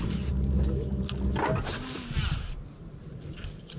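A small electric motor hums low and steady, then fades out after about three seconds. Two sharp knocks come about one and a half seconds in, followed by a brief hiss.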